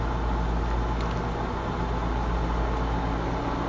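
Steady mains hum and cooling-fan whir from a Mohawk 10 HF linear amplifier powered through a variac with its output tubes disconnected. It runs evenly with no pops or arcing.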